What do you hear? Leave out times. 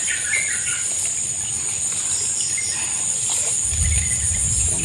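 Insect chorus shrilling steadily in two high, continuous bands, with scattered short chirps.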